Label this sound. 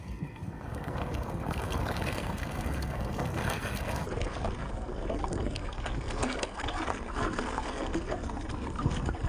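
water lapping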